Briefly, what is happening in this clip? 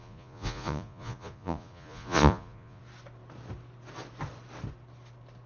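Household things being handled, moved and set down: a string of knocks, bumps and rustles.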